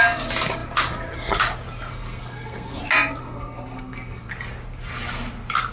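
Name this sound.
dishes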